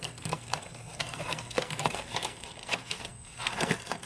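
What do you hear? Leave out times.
Wire-mesh screen being pressed into a drilled plastic container: irregular crinkling, scraping and small rattling clicks as the mesh shifts against the plastic.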